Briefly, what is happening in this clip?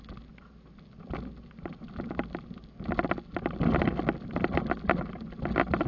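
Mountain bike riding down a rocky dirt trail: knobby tyre crunching over gravel and stones with constant rattling and knocks from the bike and its mounted camera, and wind buffeting the microphone. The noise swells and eases several times as the ground gets rougher and smoother.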